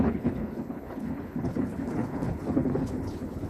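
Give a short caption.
Thunder rolling in a long low rumble through steady heavy rain.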